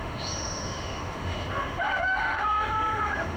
Mountain blvd. Oakland - MBLVD ambience
last of the recordings from Mountain blvd.
Oakland, CA, USA